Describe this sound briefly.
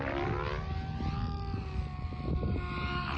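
SAB Goblin 700 electric RC helicopter flying aerobatics: rotor blades and motor whine. The pitch and loudness swell and fade as it climbs away high and swoops back low.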